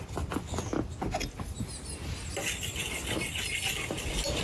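Light clicks and scrapes of a utensil stirring milk and pudding in a metal pan, with one sharper tap near the end.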